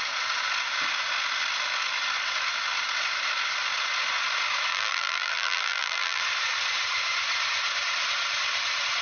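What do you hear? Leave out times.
RC car's 9V DC motor and gear train running steadily under Raspberry Pi PWM drive, with the wheels spinning.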